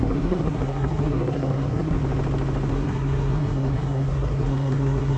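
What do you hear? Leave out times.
Helicopter running with a steady, unchanging drone: a constant low hum over the even rush of engine and rotors.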